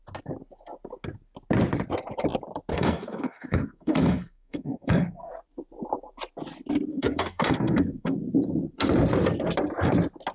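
Hard plastic antenna enclosure being handled and opened on a tabletop: irregular knocks, clicks and thuds of plastic. The loudest knocks come about four seconds in and in a cluster near the end.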